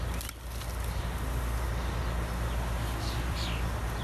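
Outdoor ambience: a steady low rumble under a faint even hiss, with a single click about half a second in and a short, high, falling bird chirp near the end.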